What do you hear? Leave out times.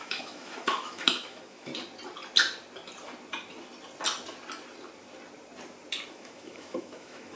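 Eating noises from people eating oxtail stew with their hands: irregular wet smacks and clicks of lips, mouths and licked fingers, with light knocks against the plates. A few smacks stand out louder than the rest.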